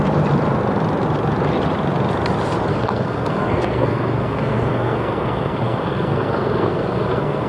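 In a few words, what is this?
boat engine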